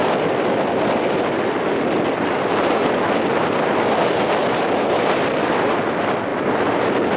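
Steady wind buffeting the microphone aboard a boat under way, mixed with the rush of water along the hull.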